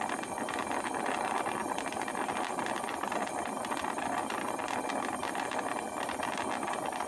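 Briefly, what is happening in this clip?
Gas torch flame burning steadily under a mesh trivet with an even, rushing hiss. It is firing transparent enamel on copper past the glossy stage, held on to burn off the oxides under the glass.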